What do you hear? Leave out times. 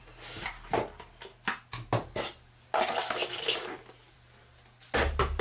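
A cardboard trading-card box being slit open and handled, with scraping, sliding and rustling of cardboard and cards.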